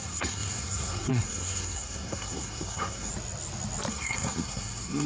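A steady high-pitched insect drone. A sharp click comes just under half a second in, and a short low grunt about a second in.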